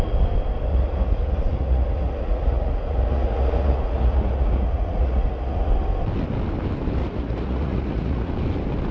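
BMW F700GS motorcycle engine running under a steady low wind rumble on the microphone; the sound shifts a little about two-thirds of the way through.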